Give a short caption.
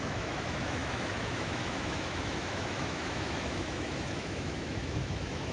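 Waterfall pouring with great force close by: a steady, unbroken rush of falling water.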